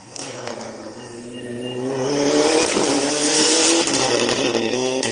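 Rally car on a dirt stage approaching under hard throttle and passing close by, loudest about halfway through, with a noisy hiss over the engine at its closest and a sharp crack as it goes past. The engine note then drops in pitch as the car moves away.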